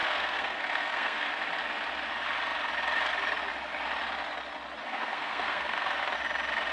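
Electric drill running under load as its bit bores into a wooden door, a steady whine that eases briefly about five seconds in.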